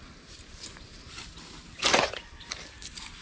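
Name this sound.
hoe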